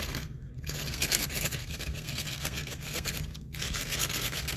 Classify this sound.
Sound effects > Objects / House appliances